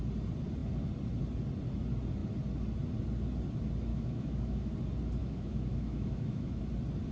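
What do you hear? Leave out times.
Steady low rumble inside a Washington Metrorail Breda 2000-series railcar, with an even level throughout.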